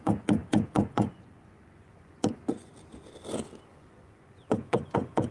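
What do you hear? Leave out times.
Old metal snips pulled from the water being tapped sharply against a hard surface to knock the dirt off.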